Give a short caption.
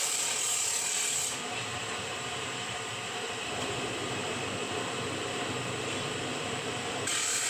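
Electric square-bar bending machine running, its motor and gears turning the bending disc. Three longer stretches of louder scraping hiss come as the disc turns and the steel bar is wound into a scroll around the die.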